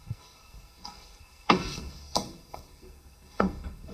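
Wooden spatula knocking and scraping against an aluminium saucepan while stirring a thick meat sauce: about five sharp, irregularly spaced knocks, the loudest a little under two seconds in.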